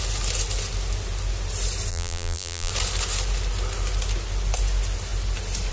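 Clear plastic packet crinkling and rustling as it is opened and cotton lace is pulled out of it, in several short spells with a few sharp crackles. A steady low hum lies underneath.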